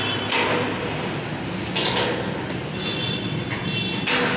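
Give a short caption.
A sheet-metal door being bolted and padlocked: about five sharp metallic clacks of the bolt, hasp and padlock, some leaving a brief metallic ring, over a steady low hum.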